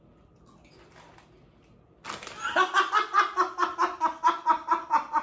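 A woman bursts out laughing about two seconds in, a loud run of rapid ha-ha bursts, about four or five a second, after a quiet start.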